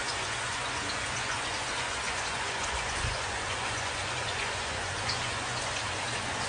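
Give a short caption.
Steady rain falling, an even hiss with individual drops ticking through it, over a low steady hum.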